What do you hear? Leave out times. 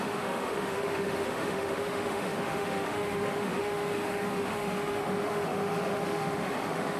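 XY-OQ-7000C high-speed dental bib making machine with printing units running in production: a steady, dense mechanical clatter with a constant humming tone.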